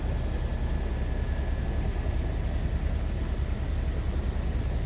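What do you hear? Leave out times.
Helicopter engine and rotor noise heard from inside the cabin: a loud, steady, low drone.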